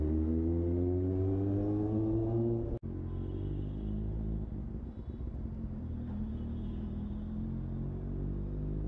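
Kawasaki superbike's inline-four engine accelerating, its note rising steadily for about three and a half seconds. After a sudden break it runs at a lower, steadier and quieter note, rolling slowly in traffic.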